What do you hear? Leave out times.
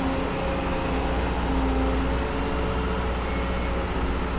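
Liebherr 914 wheeled excavator's diesel engine and hydraulics running steadily under load as it digs and swings, with a constant whine over the engine rumble.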